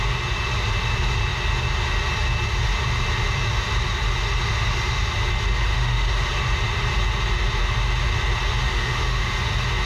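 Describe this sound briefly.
English Electric Lightning's Rolls-Royce Avon turbojet (engine number 2) running steadily on a ground run: a loud, even jet roar with a steady high whine that holds one pitch.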